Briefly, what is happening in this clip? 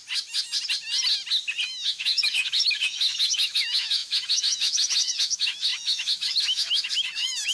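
A dense, mixed chorus of small songbirds, bulbuls and flycatchers, chirping and twittering rapidly over one another, as in a looped bird-lure (pikat) recording.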